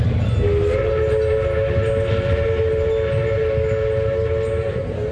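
Locomotive horn sounding a long, steady multi-note chord over the low rumble of a running train. The horn comes in about half a second in, breaks off briefly near the end and sounds again.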